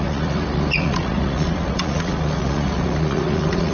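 A screwdriver turning the cable-clamp bolt of a mechanical disc-brake caliper as it is tightened: a short squeak with a click about a second in, then single sharp clicks near two seconds and near the end, over a steady low hum.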